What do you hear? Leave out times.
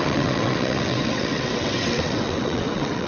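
Shinkansen bullet train pulling in alongside the platform: a steady rumble of wheels on rail with a faint high whine that drifts slowly lower as it slows.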